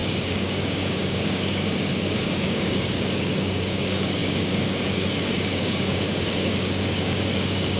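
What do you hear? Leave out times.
The engine and propeller of a single-engine propeller aircraft running with a steady drone in flight, heard from inside the cockpit.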